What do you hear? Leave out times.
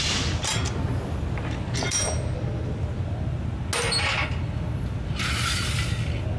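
Metal gym equipment clinking.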